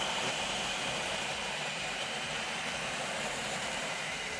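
Electric blender running steadily at full speed, puréeing chunks of onion, habanero pepper and garlic into a paste.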